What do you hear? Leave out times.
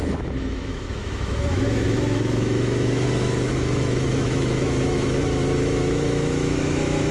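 2021 Yamaha Tenere 700's parallel-twin engine running under load as the motorcycle is ridden, its pitch rising and falling with the throttle.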